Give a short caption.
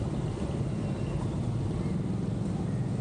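Car driving on city streets: a steady low drone of engine and road noise with no breaks.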